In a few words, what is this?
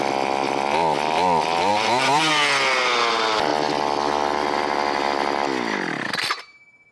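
chainsaw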